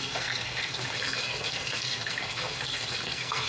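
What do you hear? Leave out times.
A whole fish shallow-frying in hot oil in a wok: steady sizzling with crackling spatter.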